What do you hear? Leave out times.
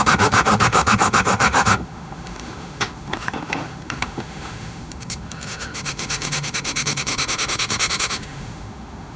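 Glass nail file rasping across the clipped end of a dentalium shell, evening it up. It goes in three runs of quick back-and-forth strokes.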